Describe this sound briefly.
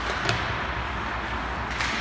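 Ice hockey practice on an indoor rink: skate blades scraping the ice and the sharp clacks of sticks, pucks and the goalie's pads, a dozen or so knocks scattered over a steady low hum.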